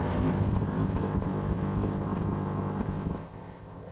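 Steady road and engine noise heard inside a moving car's cabin, easing slightly near the end.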